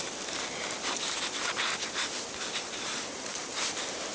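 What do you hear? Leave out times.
Knife blade slicing open a crusty flatbread.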